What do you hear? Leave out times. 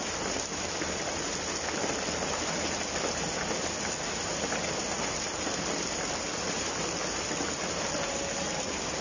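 Small icy pellets falling thickly on a concrete rooftop, a steady dense hiss of countless tiny hits that does not let up.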